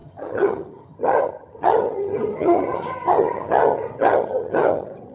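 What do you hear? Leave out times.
Dogs barking repeatedly in a shelter kennel.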